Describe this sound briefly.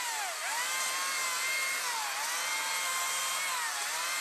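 Makita DUC306 twin-18 V brushless cordless chainsaw running, its high motor whine dipping in pitch again and again as the chain bites into branches and logs.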